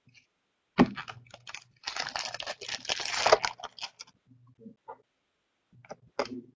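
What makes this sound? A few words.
card pack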